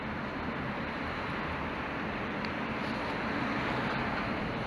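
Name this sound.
street ambience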